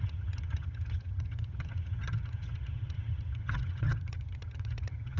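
Mountain bike descending a dirt trail at speed: a steady low rumble of tyres and vibration on the bike-mounted microphone, with constant rattling clicks from the bike. Heavy thuds about three and a half seconds in and again more than a second later as the bike slams over bumps.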